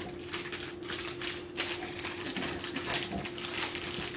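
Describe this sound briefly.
Plastic wrappers crinkling as they are peeled off individually wrapped cheese slices, in quick irregular crackles.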